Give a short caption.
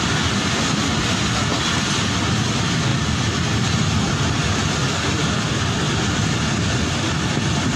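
Karakoram Express passenger train running along the track, heard from inside the carriage: a steady, loud rumble and rush of the wheels on the rails.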